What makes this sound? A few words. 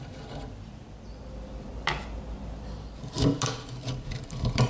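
screw and nut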